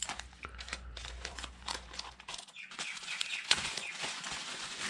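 A plastic courier satchel being torn open and handled, then bubble wrap crinkling and rustling as it is pulled off a small boxed part; irregular crackles throughout, denser in the second half.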